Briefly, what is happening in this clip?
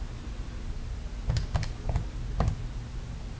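Irregular clicking of TI-84 graphing calculator keys pressed one after another as a calculation is entered.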